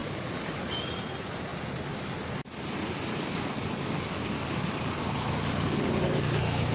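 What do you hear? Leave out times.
Steady rushing of a swollen river in flood.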